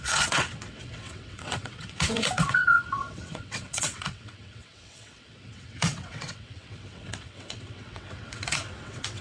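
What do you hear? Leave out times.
Scattered sharp clicks and light knocks of hands and small tools working on an HP ProBook 430 G4 laptop, including the keyboard being pried up out of the top case.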